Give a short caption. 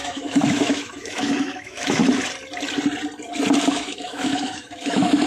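A traditional rope-pulled wooden churning staff spinning back and forth in a pot of milk.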